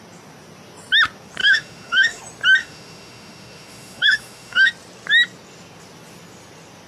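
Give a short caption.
Toucan calling.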